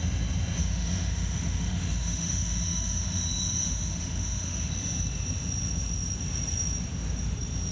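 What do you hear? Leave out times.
Freight diesel locomotives running past at close range, a dense steady rumble.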